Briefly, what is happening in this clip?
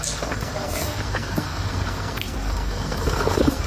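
Close-miked mouth sounds of eating steamed momo dumplings dipped in sauce: chewing with scattered wet clicks and lip smacks.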